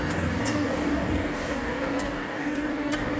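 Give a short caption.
Ikegai DA36 heavy engine lathe running: a steady mechanical hum from its drive and headstock gearing, with a few light clicks.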